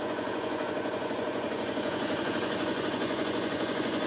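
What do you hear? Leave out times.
Electric-motor-driven spin dryer, a washing-machine drum loaded with soaked paddy straw, spinning at full speed.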